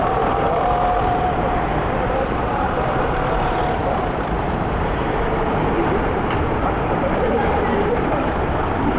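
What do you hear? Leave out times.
City street traffic, a steady rumble of cars passing at low speed, with people talking in the background.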